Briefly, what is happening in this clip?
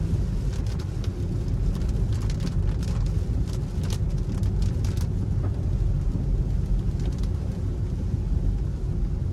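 Cabin noise inside a Hyundai Ioniq 5 electric car driving on a wet road: steady low tyre rumble and road noise with the hiss of rain and spray.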